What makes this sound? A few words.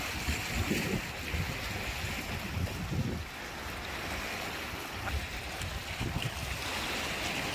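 wind and waves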